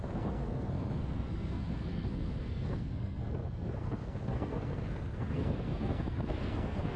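Wind buffeting the microphone of a camera on a Mercedes-Benz 190E driving along a gravel dirt track: a steady, loud low rumble with no clear engine note standing out.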